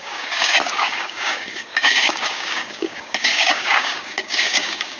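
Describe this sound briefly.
Wooden spoon stirring whole amla (Indian gooseberries) coated in spice powders and mustard oil in a large metal bowl.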